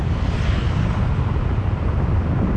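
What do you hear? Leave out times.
Wind rushing over the microphone of a moving motorbike, with a steady low drone of engine and road beneath it. Three brief whooshes pass over it.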